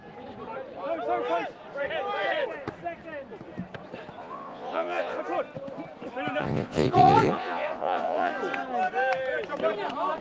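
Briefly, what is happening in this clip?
Field-level voices at a football match.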